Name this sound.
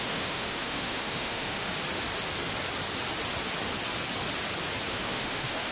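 static noise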